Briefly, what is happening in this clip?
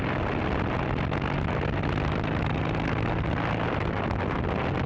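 Triumph Bonneville's parallel-twin engine running under way, heard from on board the bike over a heavy rush of wind and road noise.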